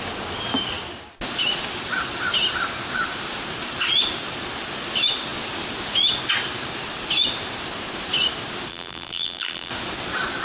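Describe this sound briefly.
Woodland ambience: insects trilling steadily, with birds chirping throughout and a crow cawing in three short bouts. Small clicks and rustles of cord being wrapped and knotted around the logs come now and then.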